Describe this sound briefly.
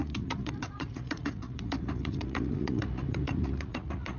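Dry clay crunching and cracking under a heavy stone pestle pounding it on a stone base, a long run of sharp cracks and crumbling clicks.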